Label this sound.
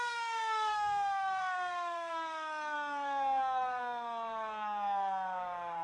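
siren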